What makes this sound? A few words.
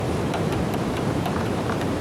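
stylus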